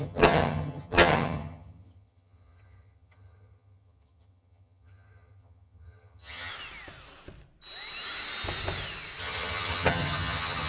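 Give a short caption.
Three hammer taps on a grooved wooden block, seating a tongue-and-groove ceiling board against the one below.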